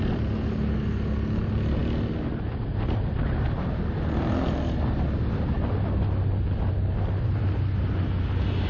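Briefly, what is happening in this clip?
Can-Am Outlander ATV engine running under way, heard from an onboard camera with wind noise on the microphone. Its pitch rises and falls a few times with the throttle.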